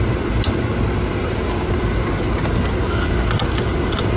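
Two sharp plastic clicks about three seconds apart, push-pin clips being snapped into place on a plastic dash bezel, over a steady low hum.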